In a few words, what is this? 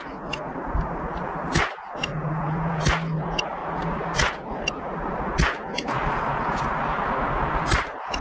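rifle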